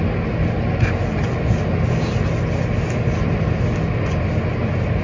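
Steady low room hum with a few faint, irregular clicks from using a computer.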